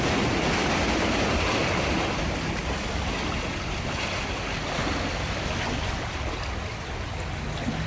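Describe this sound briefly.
Sea waves washing against shoreline rocks, with wind on the microphone.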